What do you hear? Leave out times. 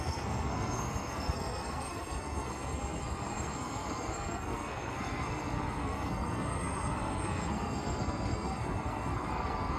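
Electric commuter train running on the tracks, a steady rumble of wheels on rail.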